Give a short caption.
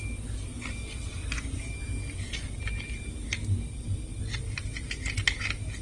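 Plastic toy cars and trucks clicking and knocking as they are picked up and handled.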